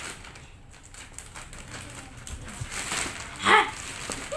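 Plastic mailer bag crinkling and rustling as it is tugged open by hand, with one brief, louder yelp-like cry about three and a half seconds in.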